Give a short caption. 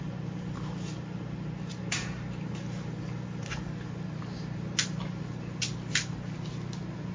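A dog works a red rubber Kong toy with its mouth and paws on a tile floor. The toy gives a few sharp knocks against the floor and cabinet, over a steady low hum.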